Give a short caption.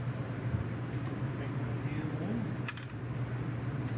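Small crackles and clicks of a yellow onion's dry skin being peeled off by hand with a paring knife, over a constant low hum and low voices.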